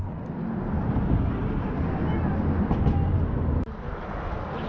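Steady low rumble of passing road traffic, cut off abruptly about four seconds in, with a sharp click at the start.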